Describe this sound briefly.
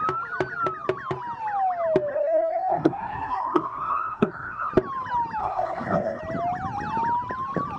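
Emergency-vehicle siren on a slow wail.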